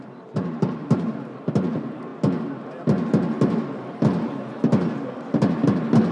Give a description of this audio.
The MPK (urban transport company in Lodz) Orchestra plays on the final of the polish rugby extraleague, Final match: Budowlani Łódź vs Lechia Gdańsk